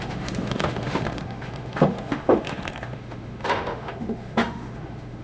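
Kitchen clatter: metal pots and dishes knocked and handled while food is worked in a large aluminium pot, with rustling and a handful of sharper knocks over a faint steady hum.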